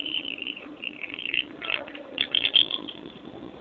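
Reed pen (qalam) nib scratching faintly across paper in a few short strokes as ink lines are drawn.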